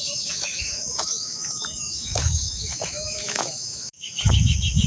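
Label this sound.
insects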